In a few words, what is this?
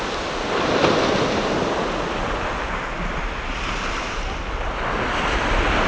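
surf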